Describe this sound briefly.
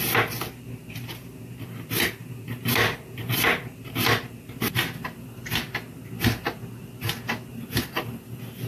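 Kitchen knife slicing onion and tomato on a plastic cutting board.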